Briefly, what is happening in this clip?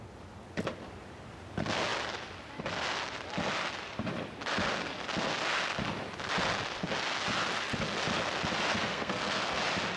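Aerial fireworks display by the Fratelli Pannella pyrotechnic firm.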